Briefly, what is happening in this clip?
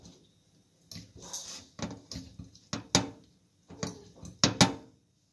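Irregular clinks and knocks of a ceramic bowl of sliced guava being handled on a stainless-steel sink counter.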